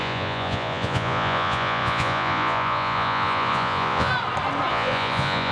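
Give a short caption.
Indoor volleyball match: a volleyball being hit and bouncing on the court at irregular moments, over a continuous mix of players' and spectators' voices, shouts and calls.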